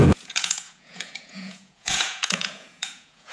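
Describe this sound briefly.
A steady loud workshop roar.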